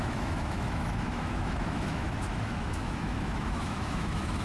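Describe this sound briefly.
Steady road traffic at a busy city intersection: cars and scooters passing.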